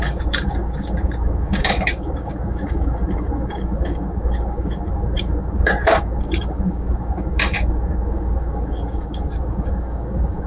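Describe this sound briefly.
Scattered clicks and taps from a small printer circuit board and its plastic frame being handled.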